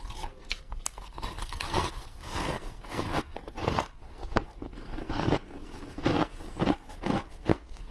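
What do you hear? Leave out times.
Close-miked biting and chewing of hard white ice: a dense, continuous run of crisp crunches and cracks as chunks are bitten off and ground between the teeth.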